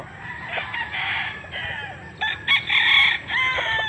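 Roosters crowing: one crow about a second in, then a louder one from about halfway that runs almost to the end.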